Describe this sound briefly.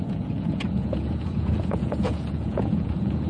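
A car driving on city streets in the rain: steady low road and tyre rumble that swells and eases with speed.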